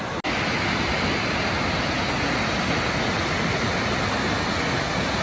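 Steady rushing of Upper Whitewater Falls, a tall waterfall cascading over rock. Just under half a second in, the sound cuts out for an instant, then comes back slightly louder and brighter.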